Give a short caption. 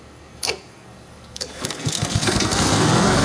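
Honda HRX217 lawn mower's single-cylinder engine being started.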